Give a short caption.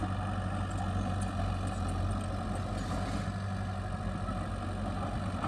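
Heavy diesel earthmoving machinery running steadily, with light clicks and clanks scattered through.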